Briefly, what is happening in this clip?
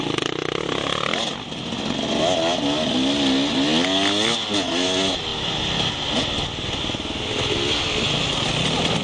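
Off-road enduro motorcycle engine ridden hard over rough ground, its revs rising and falling constantly with the throttle, over a steady hiss, heard close from a camera on the bike.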